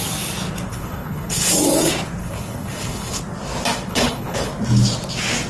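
Pen and clear plastic ruler working on a sheet of chart paper on a table. There is a rubbing, sliding sound about one and a half seconds in, then two light clicks and a dull knock as the ruler is set down and picked up again.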